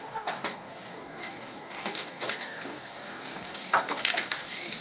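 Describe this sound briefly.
Scattered light taps and rustles on a wooden pontoon deck as a puppy drags a long plastic strip across it, with a few short high chirps.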